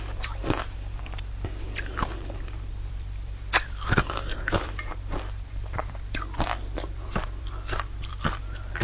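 Close-up crunchy chewing and biting of a sweet: irregular crisp crackles and clicks as the food is chewed, over a steady low electrical hum.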